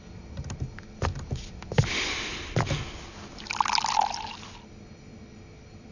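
A few light knocks, then tea poured from a pot into a cup, stopping about four and a half seconds in.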